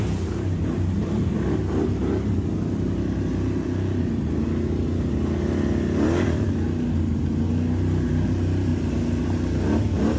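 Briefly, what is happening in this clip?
Can-Am ATV engine running and revving under load, its pitch rising and falling with the throttle while it is ridden through a muddy trail.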